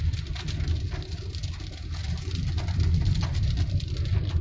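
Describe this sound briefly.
Car driving over a wet, hail-covered road, heard from inside the cabin: a steady low rumble of engine and tyres with a hiss and crackle of water and ice on top.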